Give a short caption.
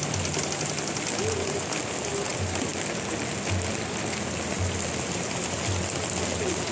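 Steady rain falling on a wet yard, an even hiss.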